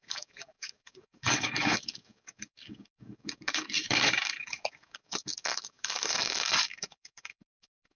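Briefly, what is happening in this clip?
A foil Panini Totally Certified basketball card pack crinkling as it is torn open and the cards are pulled out. It comes in several short bursts of rustling and clicks.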